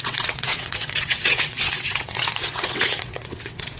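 Foil wrapper of a Panini baseball card pack being torn open and crinkled by hand: a dense, irregular run of crackles.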